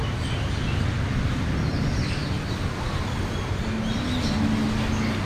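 Outdoor park ambience: a steady low rumble with birds chirping here and there, and a low steady hum joining about three and a half seconds in.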